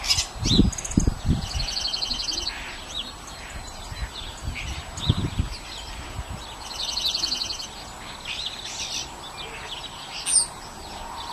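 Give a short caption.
Small songbirds calling outdoors.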